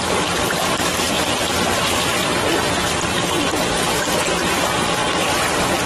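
Distant motorboat towing a water-skier, its engine a faint steady drone over small waves lapping near the shore.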